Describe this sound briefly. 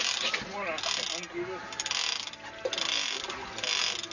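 Big-game fishing reel's clicker ratcheting in repeated surges as a hooked mako shark pulls line off the reel.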